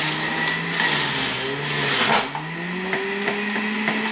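Centrifugal juicer motor running while food is pressed down its feed chute: the hum sags in pitch under the load, with one sharp knock a little past two seconds in, then climbs back to a steady, slightly higher hum.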